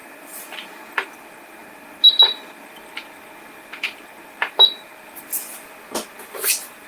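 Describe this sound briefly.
Plastic button clicks on an Asakuki essential oil diffuser's control panel, with two short high beeps as the unit responds to presses.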